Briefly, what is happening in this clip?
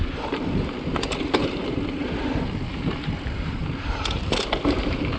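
Mountain bike riding down a dirt singletrack: wind buffeting the microphone over the rumble of knobby tyres on dirt, with frequent clicks and rattles of the bike over bumps.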